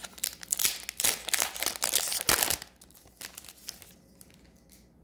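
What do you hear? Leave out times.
A hockey card pack's wrapper being torn open and crinkled by hand.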